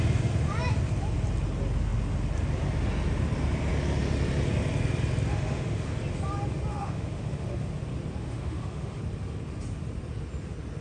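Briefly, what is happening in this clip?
Steady low outdoor rumble that fades slowly over the stretch.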